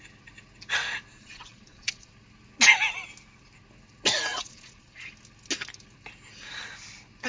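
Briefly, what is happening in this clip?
A woman coughing, retching and clearing her throat in about six short bouts.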